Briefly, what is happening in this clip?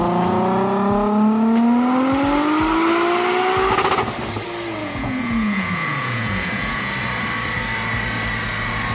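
Turbocharged VR6 engine of a Volkswagen Golf IV R32 in a full-throttle dyno pull.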